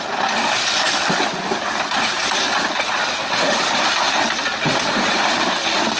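Gravel being raked out of a truck bed with hoes: a steady rattle of stones sliding and clattering onto a pile, with many sharp clacks of metal tools on stone.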